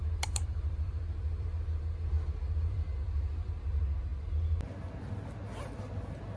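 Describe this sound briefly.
Handling noise from a camera held close to the body.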